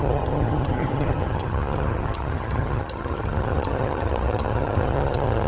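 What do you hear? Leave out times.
Scooter engine running at road speed under heavy wind and road rush on the camera's microphone.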